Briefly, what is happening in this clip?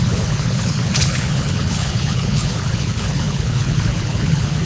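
A steady low hum that grows slightly louder.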